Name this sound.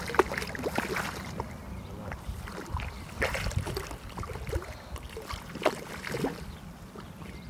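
fish splashing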